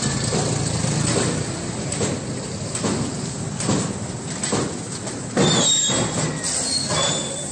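Steel sheets rattling and clanking on a handcart as it is pushed and rolled over a rough floor. A louder metallic clatter starts suddenly about five and a half seconds in, followed by brief high scraping squeaks.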